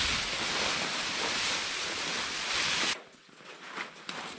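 Wind blowing on the microphone, a steady rushing noise that cuts off abruptly about three seconds in, followed by a few faint taps.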